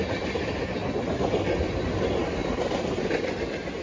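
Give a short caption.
Freight train cars (open hoppers and tank cars) rolling past: a continuous noise of steel wheels running on the rails that swells and eases as the cars go by.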